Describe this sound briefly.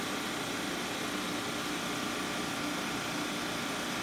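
Refrigeration equipment running with a steady, unchanging mechanical hum.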